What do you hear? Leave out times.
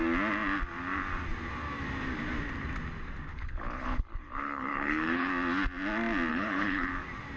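Kawasaki KX 250 motocross bike's engine ridden hard, its pitch sweeping up and down again and again with throttle and gear changes, with a few brief drops in the engine note. A steady wind rumble on the on-board microphone runs underneath.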